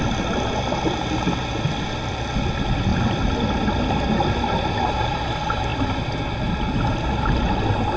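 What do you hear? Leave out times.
Underwater ambience picked up by a GoPro HERO3 Black inside its waterproof housing.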